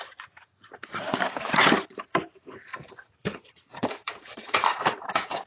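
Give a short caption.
Cardboard trading-card boxes being opened by hand and their wrapped card packs pulled out and stacked: irregular bursts of rustling, crinkling and scraping with short pauses between.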